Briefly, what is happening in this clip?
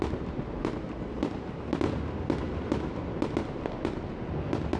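Fireworks display.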